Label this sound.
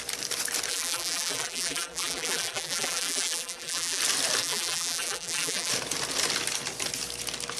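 newspaper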